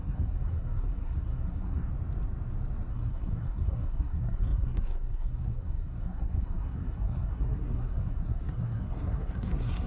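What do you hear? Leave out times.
Steady low rumble of road and engine noise from a car driving on a freeway, heard inside the cabin, with a few faint ticks.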